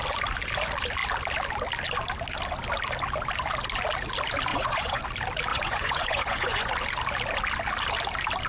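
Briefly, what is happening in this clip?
Shallow, rocky stream running over stones: a steady, even splashing and trickling of water.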